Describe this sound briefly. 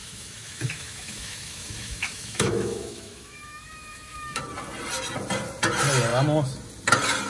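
Shrimp, potatoes and peppers sizzling on a Blackstone 36-inch flat-top griddle, with a steady frying hiss. A metal spatula scrapes and clacks against the griddle's steel top a few times as the food is tossed.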